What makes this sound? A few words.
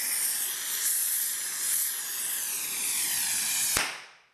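gas torch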